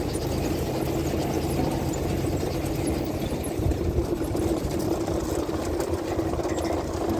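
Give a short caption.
John Deere 5105 tractor's diesel engine running steadily under load, pulling a potato harvester.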